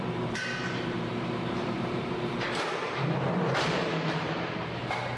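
The loaded sled of an incline impact test machine runs down its steel ramp and drives a wooden pallet into forklift fork tines fitted with a Product Protector attachment. A continuous rolling rumble carries several sharp knocks and is loudest about three and a half seconds in.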